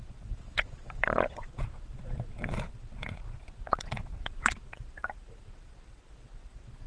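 Muffled underwater sound picked up through a submerged camera's housing: a low rumble of water with a run of knocks and clicks, the sharpest about four and a half seconds in, as the released muskie swims close by and brushes the camera.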